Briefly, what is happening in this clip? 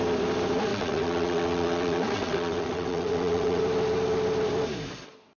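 Ferrari 2020 Formula 1 engine, a 1.6-litre turbocharged hybrid V6, running steadily at a high idle.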